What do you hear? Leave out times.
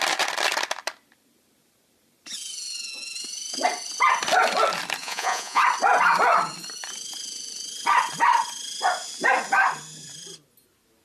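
Homemade automatic dog food dispenser running, with a steady high motor whine and dry kibble clattering into a plastic bowl in bursts.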